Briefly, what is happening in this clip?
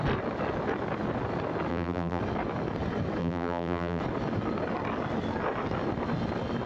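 Dirt bike and quad bike engines running steadily at road speed, with heavy wind noise on the microphone.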